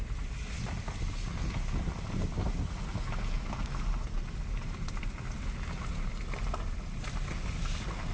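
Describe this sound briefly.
Wind buffeting the microphone: a loud, steady low rumble, with scattered faint crackles.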